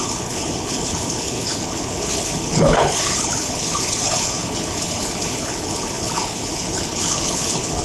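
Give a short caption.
Gloved hands working breadcrumbs onto a whole chicken in a bowl: faint, intermittent rustling.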